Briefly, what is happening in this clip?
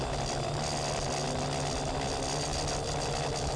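Cheerson CX-35 quadcopter's motors and propellers running steadily as recorded by its own onboard camera: very loud, a constant hum with a thin high whine on top. The noise is worsened by the airframe vibrating, with the battery loose in its bay.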